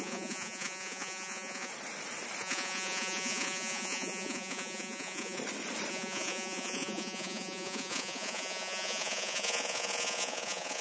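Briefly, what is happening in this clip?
Sea surf surging and washing among breakwater rocks, a continuous rushing noise, with wind buffeting the microphone.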